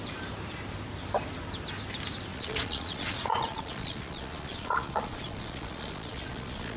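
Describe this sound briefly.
Domestic mother hen clucking in short, spaced-out calls, some in quick pairs.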